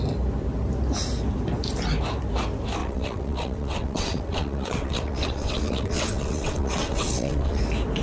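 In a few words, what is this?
dog brushing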